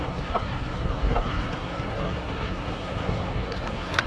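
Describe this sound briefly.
Steady wind buffeting the microphone over the sound of sea water below, with a few sharp clicks.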